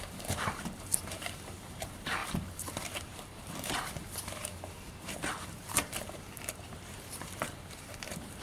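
Matte plastic pocket pages of a banknote album rustling and crinkling as they are turned and smoothed by hand, with scattered sharp little clicks.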